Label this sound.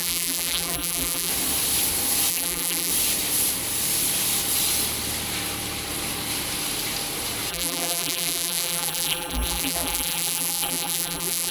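water spray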